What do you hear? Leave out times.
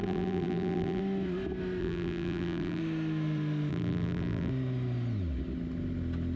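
BMW S1000RR's inline-four engine heard from on board.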